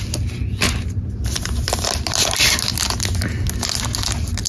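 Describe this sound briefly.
Crinkling and tearing of a Pokémon TCG booster pack's foil wrapper as it is worked out of its cardboard blister card and torn open by hand.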